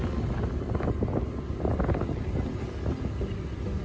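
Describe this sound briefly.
Steady low rumble of a road vehicle on the move, with wind buffeting the microphone.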